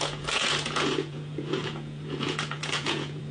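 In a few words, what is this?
chip chewing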